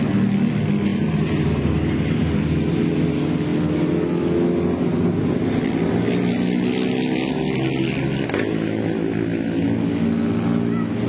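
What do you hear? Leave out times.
Rally cars driving past at speed, engines revving up and down through gear changes, with spectators' voices.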